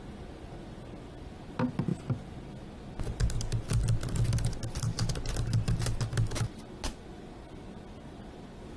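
Typing on a laptop keyboard: three separate key clicks about one and a half seconds in, then a fast run of keystrokes lasting about three and a half seconds, and one last click.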